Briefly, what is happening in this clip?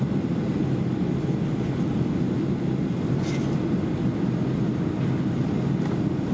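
Steady cabin noise inside a Boeing 737-800 in flight: a constant low drone of its CFM56 turbofan engines and the airflow over the fuselage.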